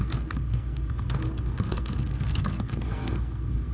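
Typing on a computer keyboard: a quick, irregular run of keystroke clicks as a line of code is entered.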